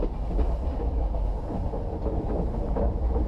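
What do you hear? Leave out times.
Nilgiri Mountain Railway train running along the metre-gauge track, heard from its open front car: a steady low rumble with a few scattered clacks from the wheels on the rails.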